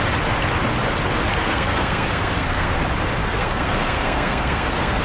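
Steady noise of wind and small waves washing against jetty rocks, with wind rumbling on the microphone.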